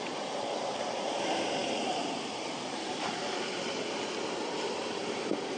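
Steady hiss of outdoor background noise, with one short click near the end.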